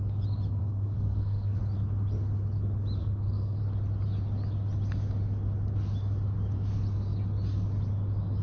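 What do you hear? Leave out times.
Soft, scattered rustling of a hand stroking a cat's fur, over a steady low hum.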